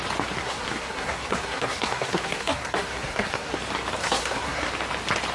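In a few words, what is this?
crackling noise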